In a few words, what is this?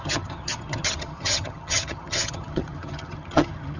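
ratchet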